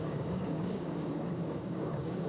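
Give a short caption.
Keikyu electric trains passing close by over the level crossing: a continuous loud rumble of steel wheels on the rails with scattered clacks as the wheels cross the rail joints.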